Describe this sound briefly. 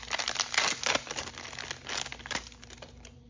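Clear plastic wrapper crinkling as it is handled and pulled open around a small plastic toy.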